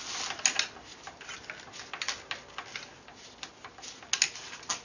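Throttle twist grip and linkage of a Veterok 8 outboard motor being worked back and forth, with irregular small metallic clicks and rattles and a brief hiss near the start. The linkage is stiff, seized with age, and is being freed up with lubricant.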